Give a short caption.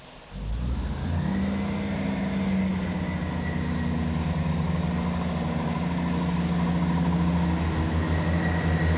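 Class 158 diesel multiple unit pulling away from the platform.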